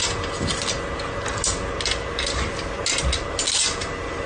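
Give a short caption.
Plastic clothes hangers clicking and scraping along a metal clothes rail as garments are pushed aside, with a few brief fabric rustles.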